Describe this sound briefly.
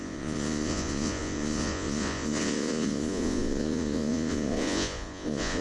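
Yamaha dirt bike engine being ridden hard along a dirt trail, revving up and dropping back over and over as the throttle opens and closes.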